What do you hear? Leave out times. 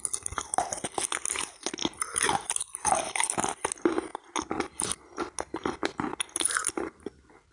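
Close-miked chewing and crunching of soft edible chalk-and-clay halva coated in wet kaolin clay cream.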